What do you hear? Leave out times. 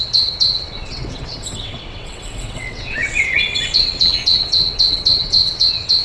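Wild songbirds singing.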